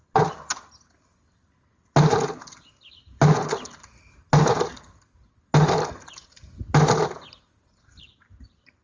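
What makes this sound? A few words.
door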